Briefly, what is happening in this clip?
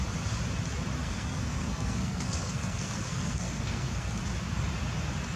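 Steady outdoor background noise: a low rumble with an even hiss over it, and no distinct calls or impacts.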